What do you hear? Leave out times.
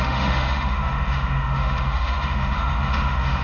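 Koehring 440 dragline's engine and drum machinery running steadily under load while the bucket is dragged in and hoisted, a low engine note with a steady whine above it.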